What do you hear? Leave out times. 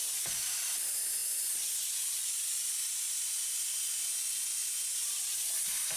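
Spray foam gun spraying insulation foam into a wall cavity: a steady high hiss, over a steady low hum.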